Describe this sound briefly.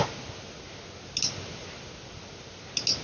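Computer mouse clicking.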